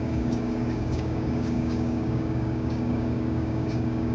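A steady low hum with a few faint soft taps, as dough balls are pressed flat on a baking sheet. The sound cuts out for an instant near the end.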